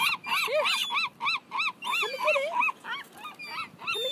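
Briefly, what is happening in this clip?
Juvenile gull begging for food.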